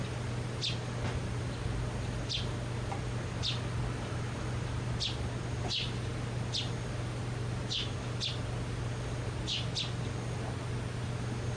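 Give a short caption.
Eurasian tree sparrow chirping.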